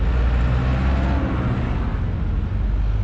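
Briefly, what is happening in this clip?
Vintage farm tractors driving past one after another, their engines running loud and low.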